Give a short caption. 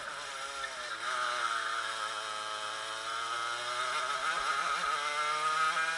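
Two-stroke TKM kart engine heard from onboard, its revs falling into each corner and climbing back up on the straights, several times over.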